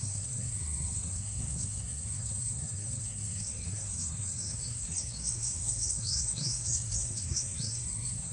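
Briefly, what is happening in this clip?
Rice-field ambience: a steady high-pitched insect drone over a low rumble.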